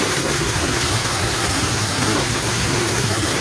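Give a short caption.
Water in a narrow irrigation ditch rushing steadily along its channel.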